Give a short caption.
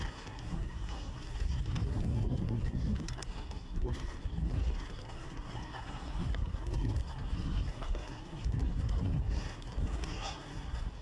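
Wind buffeting the GoPro's microphone over the rumble of a Scott Scale 960 hardtail mountain bike's tyres on dirt singletrack. A low, surging roar rises and falls, broken by a few sharp clicks and rattles from the bike going over bumps.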